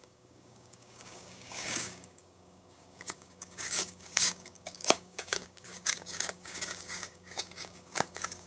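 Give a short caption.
Plastic or paper packaging being handled, crinkled and torn open.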